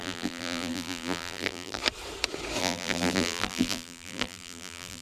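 Grass and wet vegetation rustling as a hand pushes through it, with many scattered sharp clicks and snaps of stems being handled.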